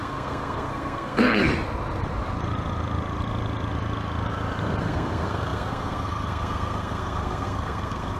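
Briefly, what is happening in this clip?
Small motorcycle engine running steadily while riding, with wind noise on the helmet-mounted microphone.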